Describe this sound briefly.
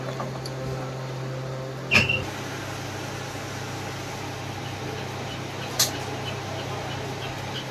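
Steady low electric-motor hum from workshop machinery.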